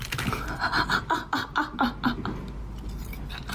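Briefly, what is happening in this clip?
Teeth biting and crunching into a hard, egg-shaped block of green ice that resists being bitten through.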